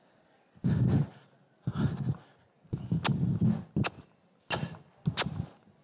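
Young horse loping under saddle around an arena-dirt round pen: its strides are heard as a rhythm of muffled thuds about every two-thirds of a second, with sharp clicks on the beat from about halfway in.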